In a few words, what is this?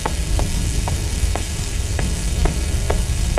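stylus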